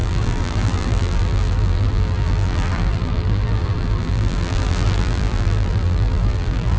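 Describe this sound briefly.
Steady low rumble of a small boat under way, with rushing water and wind on the microphone that swell now and then.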